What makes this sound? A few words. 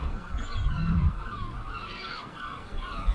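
ocean waves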